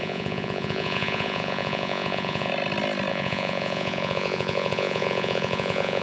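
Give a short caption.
Stihl MS 382 two-stroke chainsaw running at full throttle while ripping lengthwise through a log to mill boards.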